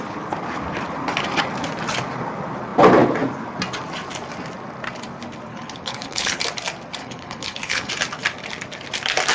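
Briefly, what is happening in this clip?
A trading-card box and its plastic-wrapped pack being handled and opened.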